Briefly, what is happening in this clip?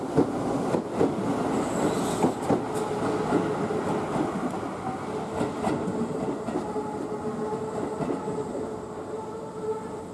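Keihan electric commuter train pulling away: the motor whine rises in pitch as it accelerates and the wheels click over the rail joints.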